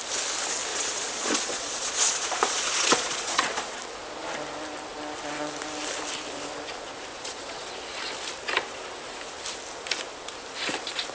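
A flying insect buzzing close by, a steady hum from about four to six and a half seconds in. Around it come rustling and scattered sharp knocks and clicks of long wooden poles being lifted and stood against each other, the loudest about two and a half seconds in.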